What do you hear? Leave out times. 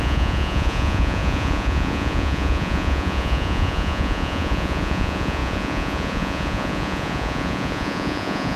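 R160 subway car running on the tracks, heard from inside the car: a steady low rumble with a faint high whine, slowly getting quieter.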